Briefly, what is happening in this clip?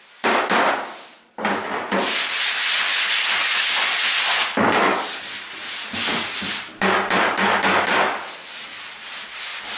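Wooden mallet tapping out a dent in a Citroën DS trunk-lid panel.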